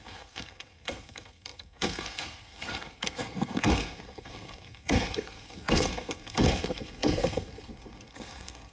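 Worktuff Gear Mountain Lion Gen2 knife chopping through a thin branch: about eight sharp chops into the wood. The loudest comes about three and a half seconds in, and the last four follow evenly, less than a second apart.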